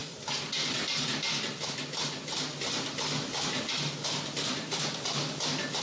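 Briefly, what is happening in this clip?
Metal ladle clanking and scraping against a steel wok as fried rice is stirred and tossed, many quick irregular knocks, over a steady low hum.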